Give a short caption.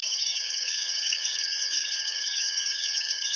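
Night chorus of insects and frogs.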